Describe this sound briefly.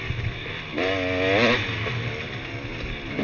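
KTM off-road dirt bike engine revving up and down over and over as the rider works the throttle through gear changes.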